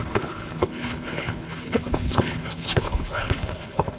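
Basketball bouncing on an outdoor hard court: a string of sharp thuds at uneven spacing, about one every half second.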